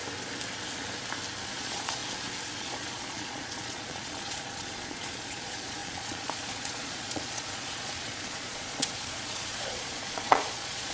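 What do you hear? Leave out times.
A pot of soup at a rolling boil: a steady bubbling hiss, with a few sharp pops or clicks and a low steady hum underneath.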